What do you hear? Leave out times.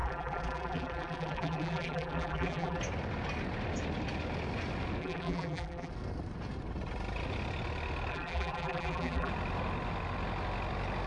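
Engine of an old forklift running as it is driven, steady and loud.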